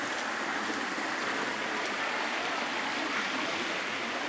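Shallow hill stream rushing over rock slabs and small cascades: a steady, even rush of water.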